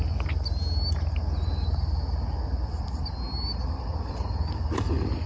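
A golf iron strikes a ball once with a sharp click about four and a half seconds in, over a steady high chirring of insects.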